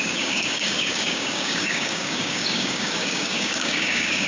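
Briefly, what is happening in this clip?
Outdoor ambience of birds chirping and insects buzzing.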